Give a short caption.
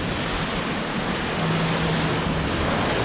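Steady hiss of rain and moving water, with a few faint clicks from handling the hook and crab bait.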